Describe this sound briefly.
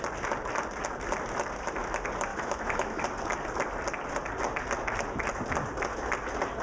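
Sustained applause from a standing audience clapping in a room, steady throughout.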